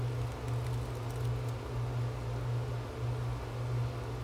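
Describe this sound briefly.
Steady low hum with a faint hiss behind it, with no clear events.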